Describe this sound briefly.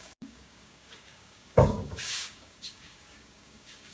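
Pancakes frying in hot oil in a pan.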